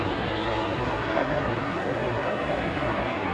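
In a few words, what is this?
jet airliner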